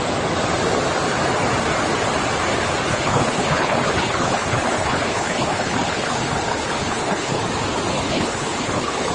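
Mountain stream rushing over rocks in small cascades: a steady, even rush of water.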